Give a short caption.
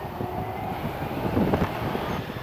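Boeing 767-200 jet engines running at high thrust as the airliner begins its takeoff roll and pulls away.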